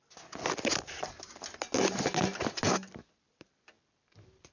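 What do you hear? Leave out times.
Open metal UPS casing being handled and shifted on a workbench.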